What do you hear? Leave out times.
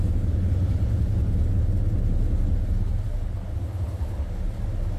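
Ship's engine machinery running: a steady, loud low rumble and hum that carries on throughout.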